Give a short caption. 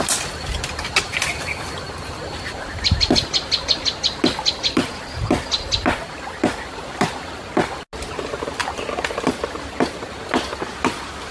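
Dry dead branches cracking and rustling as a person climbs through a tangle of fallen wood, with a faint high insect drone behind.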